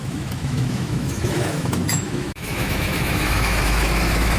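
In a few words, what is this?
vehicle engine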